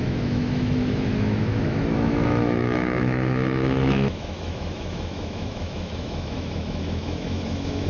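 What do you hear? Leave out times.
An engine running.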